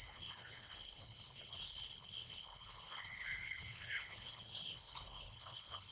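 Steady, high-pitched insect chorus: several shrill tones held without a break. A single sharp click sounds shortly before the end.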